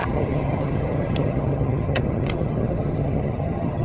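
Steady low rumble of outdoor road-traffic noise, with a few faint clicks.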